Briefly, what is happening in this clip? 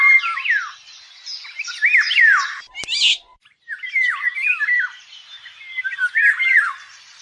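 Eurasian golden orioles calling.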